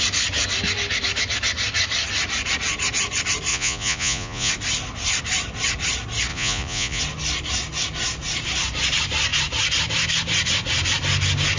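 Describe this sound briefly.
Ebony axe handle being hand-sanded with sandpaper: quick back-and-forth scratchy rubbing strokes along the wood.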